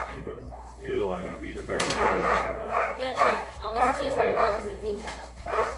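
Three-week-old Rhodesian Ridgeback puppy crying and yelping while being held, a run of pitched cries one after another.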